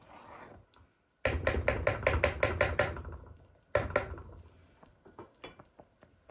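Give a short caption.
Wooden spatula knocking and scraping against a non-stick pan of thick carrot kheer.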